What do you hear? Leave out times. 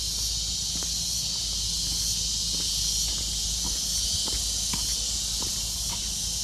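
Steady, high-pitched chorus of insects, a continuous hiss-like buzz, over a low steady rumble.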